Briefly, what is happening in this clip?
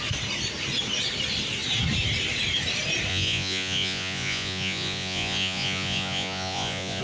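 A large crowd of birds chirping and calling all at once in the trees at dusk, a dense unbroken chatter.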